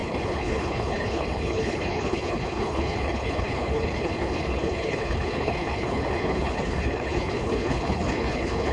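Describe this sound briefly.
Freight train rolling past, its cars making a steady rumble and clatter of wheels on rail.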